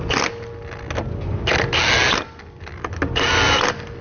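Milwaukee Fuel cordless impact wrench spinning wheel lug bolts in and snugging them, in three bursts: a short blip, then two runs of about half a second each. Each run is a whirring whine with hammering.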